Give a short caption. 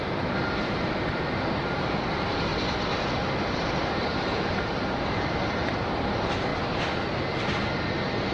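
Airbus A320neo airliner coming in to land, its Pratt & Whitney geared turbofan engines making a loud, steady jet noise.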